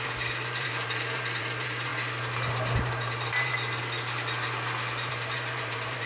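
Wood lathe running steadily with a low motor hum. A dull knock about three seconds in and a sharp click just after it.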